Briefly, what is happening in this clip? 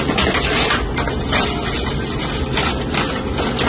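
Sheets of paper and envelopes being handled, rustling with a string of sharp crackles over a steady low hum.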